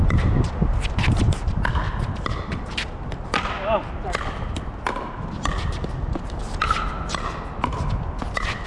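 A pickleball rally: a quick, irregular series of sharp pops from paddles striking the plastic ball, several every couple of seconds, many with a short ring. Low wind rumble on the microphone runs underneath.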